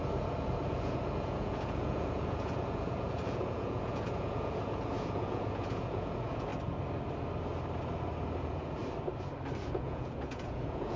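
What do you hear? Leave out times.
Semi truck's diesel engine running, heard from inside the cab as a steady hum that swells and eases a little, with a few light clicks and rattles now and then.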